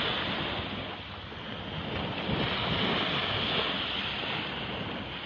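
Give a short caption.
Surf on a sandy beach.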